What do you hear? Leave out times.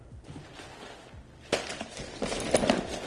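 Hands handling a Yeti Panga dry duffel: rustling and crumpling as packing material is pulled out of the bag, with irregular thumps and clicks, and the bag's zipper being pulled further open.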